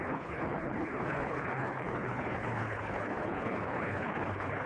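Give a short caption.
Steady wind rush on the microphone of a moving Honda CBF125 motorcycle, with the low hum of its single-cylinder engine underneath, rising and falling in pitch.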